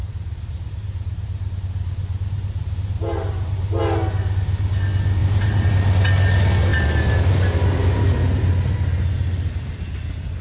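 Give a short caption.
Diesel freight locomotive approaching with a low engine rumble that grows louder.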